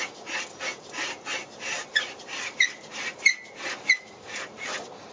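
Fiat 500's steel exhaust pipe being twisted and worked out of its sliding coupling: a run of short metal-on-metal scraping strokes, about three a second, with brief squeaks now and then. The scraping thins out near the end as the pipe comes free.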